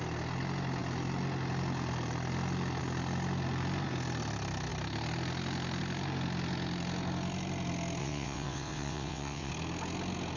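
A 45 HP tractor's diesel engine running steadily at working revs, its note dipping briefly twice.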